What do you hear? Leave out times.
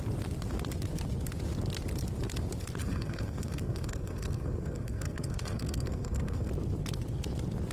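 Wood campfire crackling: irregular sharp pops and snaps, a few louder than the rest, over a steady low rumble.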